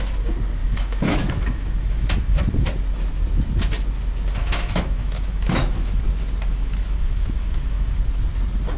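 Caterpillar 325C excavator's diesel engine running with a steady low rumble as its steel tracks crawl onto a lowboy trailer deck, with sharp clanks and creaks from the tracks at irregular intervals.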